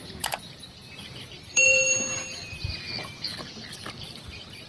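A small metal bell struck once, a clear ding that fades over about a second. A pair of sharp clicks comes just before it.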